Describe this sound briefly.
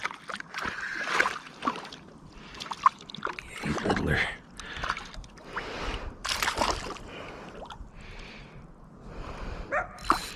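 A freshly caught trout being handled and unhooked in an inflatable packraft: irregular splashes, rustles and knocks against the raft, with some heavy breathing.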